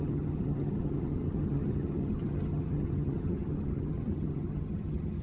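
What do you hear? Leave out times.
Boeing 737-400 cabin noise: a loud, steady rush of its CFM56 jet engines and airflow, heard from inside the cabin.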